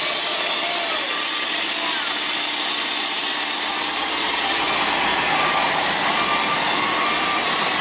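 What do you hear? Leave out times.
Steady, loud mechanical noise of heavy vehicles at work: a backhoe loader and a loaded truck running.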